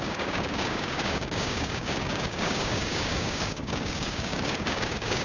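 Wind buffeting a helmet-mounted camera's microphone while cycling: a loud, constant rushing noise that flickers and gusts throughout.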